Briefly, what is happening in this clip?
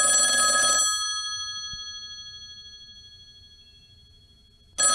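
Old rotary telephone's mechanical bell ringing.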